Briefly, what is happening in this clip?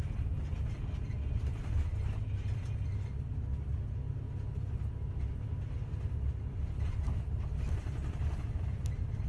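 Route bus engine and road noise heard from inside the cabin: a steady low rumble, with a few light clicks now and then.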